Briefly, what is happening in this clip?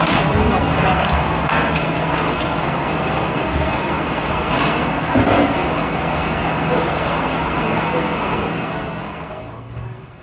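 Steady whir of an electric box fan with a low motor hum, broken by several sharp knocks.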